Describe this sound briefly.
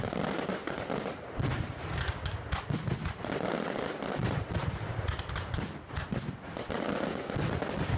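Fireworks display: aerial shells bursting one after another in quick, near-continuous succession.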